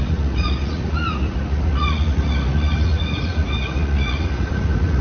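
Birds chirping in short, quickly repeated notes for a few seconds, over the steady low rumble of a jet airliner passing overhead.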